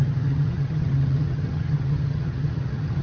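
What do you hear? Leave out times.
Jet airliner cabin during the climb just after takeoff: the wing-mounted engines and rushing air make a steady, loud low rumble.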